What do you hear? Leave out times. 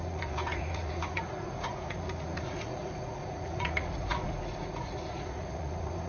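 Metal spoon stirring powdered milk and cold water in a stainless-steel bowl, giving scattered light clinks and taps against the steel at irregular intervals over a faint steady low hum.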